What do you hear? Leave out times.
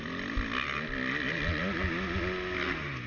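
Motocross bike engine heard from on board, revving up and dropping back again and again as the rider opens and shuts the throttle and shifts through the gears around the track, with a steady rushing hiss of wind over the microphone.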